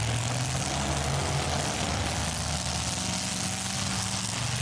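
Several demolition derby cars' V8 engines running hard under load, their pitch rising for a stretch near the middle.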